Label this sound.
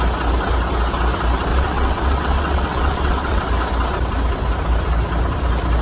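vehicle engine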